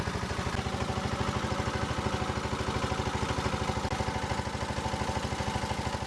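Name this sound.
boat engine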